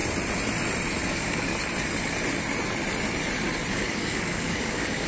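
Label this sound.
vehicle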